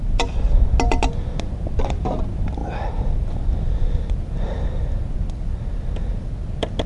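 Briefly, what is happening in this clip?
A utensil clicking and tapping against a pan as eggs are scrambled. The sharp ticks come scattered.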